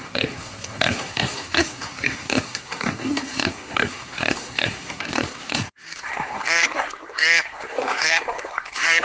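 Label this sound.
animals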